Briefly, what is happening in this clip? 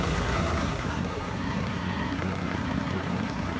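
Farm tractor engine running steadily as the tractor is driven along a dirt lane.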